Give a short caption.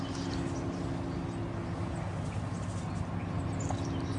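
A few faint, short, high bird chirps, scattered and irregular, over a steady low hum and background hiss.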